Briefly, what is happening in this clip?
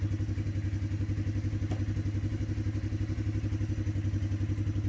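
A motor running steadily in the background with a fast, even pulse and a low hum.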